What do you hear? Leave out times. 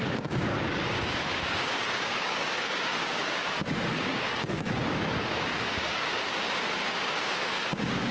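Aerial fireworks display.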